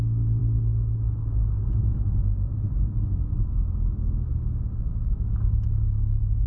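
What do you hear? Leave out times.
Volkswagen Polo sedan's engine and exhaust droning steadily while the car is driven, heard from inside the cabin.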